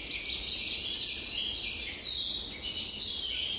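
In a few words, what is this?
birds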